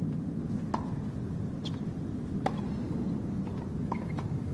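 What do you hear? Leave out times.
Tennis ball struck back and forth with rackets in rallies.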